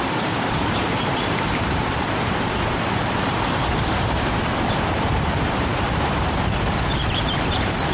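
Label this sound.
birds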